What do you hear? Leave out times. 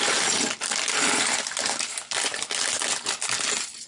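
A clear plastic Lego parts bag is torn open and crinkled by hand in a run of rustling bursts.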